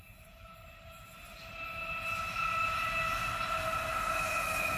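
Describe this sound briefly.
Aurizon intermodal freight train, led by two diesel locomotives, approaching and passing at speed. A low rumble grows steadily louder.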